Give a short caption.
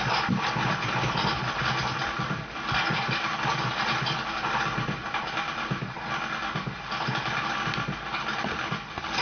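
Small motor of a battery-powered spinning butterfly cat toy whirring steadily as it swings the butterfly wand around, with several sharp knocks and taps as the kitten bats at the toy.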